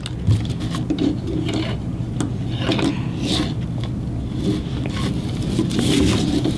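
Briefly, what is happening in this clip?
Handling noise on a wooden tabletop: scattered small clicks and taps of wires and a small DC motor being handled, with brief rubbing and rasping as clear tape is pulled off its roll.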